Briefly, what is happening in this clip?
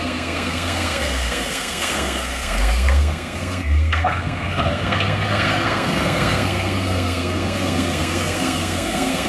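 Heavy diesel engines of dump trucks and a wheel loader running and revving, rising and falling in pitch, with a few brief sharp sounds among them.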